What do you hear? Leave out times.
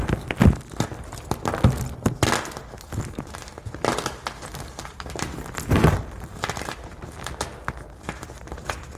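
Crunchy dye blocks crushed in bare hands: irregular sharp cracks as chunks snap, between gritty crumbling of fragments and powder.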